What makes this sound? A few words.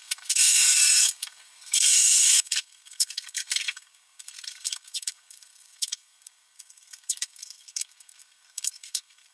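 cordless drill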